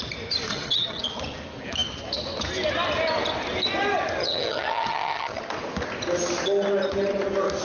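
Basketball shoes squeaking again and again on a hardwood gym floor during play, with short sharp squeals throughout, over the voices of players and spectators in the hall.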